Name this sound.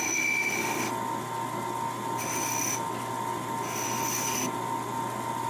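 wood lathe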